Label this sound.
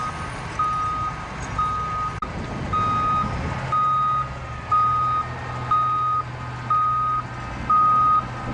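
backup alarm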